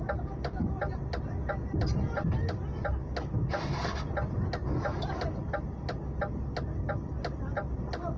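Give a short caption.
Steady low engine rumble of a stationary lorry heard from the cab.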